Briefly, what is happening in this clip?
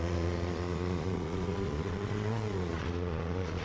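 Motorcycle engine pulling hard at full throttle.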